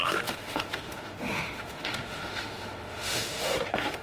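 Cardboard box being opened and handled, with a few light taps and knocks, then a scraping rustle as a hard carry case slides out of it near the end.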